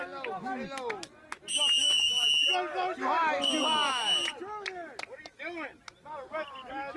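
Players shouting and cheering on a one-on-one football circle drill, with two short, shrill whistle blasts about one and a half and three and a half seconds in.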